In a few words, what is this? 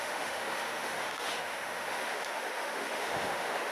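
river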